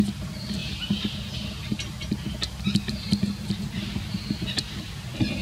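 A baby macaque feeding on watermelon and fruit scraps: many small irregular clicks and taps, with faint high chirping throughout.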